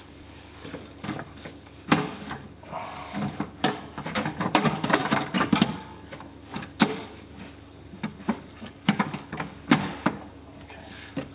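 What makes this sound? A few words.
handling noise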